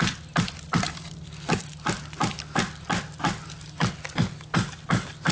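An Ozark Trail fixed-blade knife being batoned down through a thick board: evenly spaced sharp knocks, about three a second, as its spine is struck over and over and the blade works through the wood.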